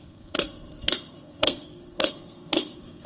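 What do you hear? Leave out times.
Steel big wall hammer striking a Rock Pec hand drill with a four-tipped SDS bit, chiseling a bolt hole into concrete by hand.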